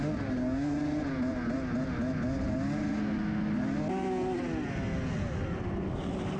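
Dirt bike engines running at speed, the nearest one loud, its pitch wavering and rising and falling with the throttle, and others audible under it. The sound cuts off suddenly near the end.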